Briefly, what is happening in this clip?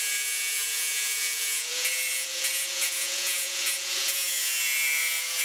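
Electric angle grinder running with a steady whine, its disc grinding the edge of a small anvil with a harsh hiss to break a light radius on it.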